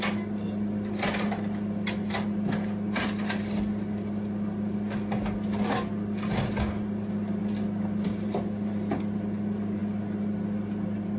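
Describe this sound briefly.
A steady low hum throughout.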